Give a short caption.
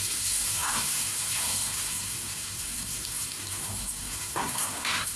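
Hot oil sizzling in a frying pan as mashed-banana dumplings shallow-fry.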